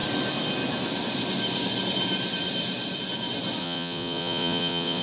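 Tea-factory processing machinery running steadily: conveyors and rotating drums carrying cut green tea leaf. The sound is a dense, even machine hiss with a few faint high whines held over it.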